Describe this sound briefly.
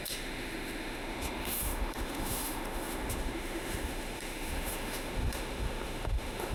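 A flat metal blade slitting the tape seals on a cardboard box: faint scraping and small ticks.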